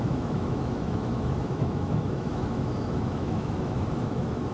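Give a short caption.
Electric local train running on the rails, heard from inside the leading car: a steady rumble of wheels and running gear.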